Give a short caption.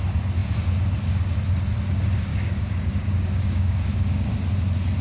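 A steady low engine rumble with no breaks and little change.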